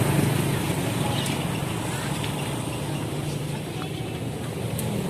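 Steady outdoor background noise: an even hiss-like wash with faint voices of people around.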